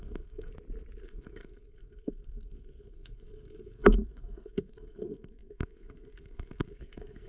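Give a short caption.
Underwater sound through a diving camera: a muffled, steady churn of moving water with scattered clicks and knocks.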